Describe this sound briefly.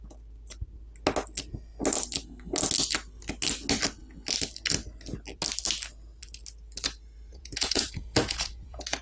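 Battery adhesive crackling and tearing as a smartphone battery is pried up with a plastic pry tool and peeled off the frame. Irregular crackles and clicks, with a few longer tearing rasps.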